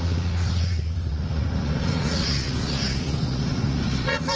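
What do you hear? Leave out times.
A procession of motorcycles, with a quad bike among them, riding past one after another, their engines running loud and continuous and swelling as each one passes.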